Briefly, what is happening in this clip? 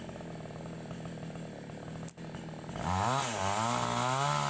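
Two-stroke chainsaw engine revved in two short bursts.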